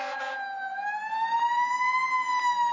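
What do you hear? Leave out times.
Fire truck sirens from passing apparatus.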